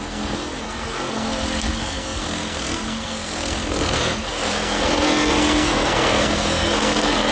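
Cheap corded Harbor Freight orbital buffer running with a foam pad on a riding mower's painted hood: a steady, fairly quiet electric motor hum that swells louder for a few seconds in the middle.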